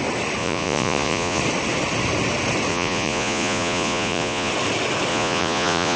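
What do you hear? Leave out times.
Shallow, fast creek rushing over rocks through a riffle, a steady, unbroken rushing of water.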